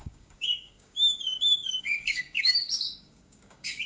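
Oriental magpie-robin singing: clear whistled notes and slurred phrases, with a long held whistle in the first half and a quick run of varied notes after it, a short lull, then another phrase near the end.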